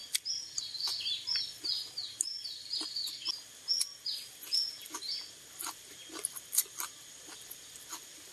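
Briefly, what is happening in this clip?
Close-up eating sounds: chewing, slurping noodles and sharp mouth and chopstick clicks.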